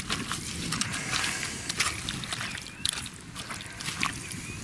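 A gloved hand scooping and squeezing wet mud out of a rusted steel helmet: irregular squelching and sloshing with many small wet crackles.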